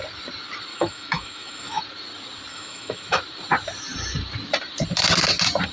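Scattered light clicks and taps, then a quick run of rapid clicks a little over four and a half seconds in: an analog multimeter's rotary range selector being turned through its detent positions.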